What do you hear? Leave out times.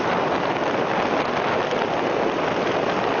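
Motorbike riding along a road.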